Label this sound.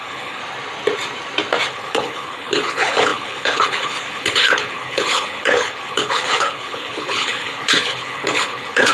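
ladle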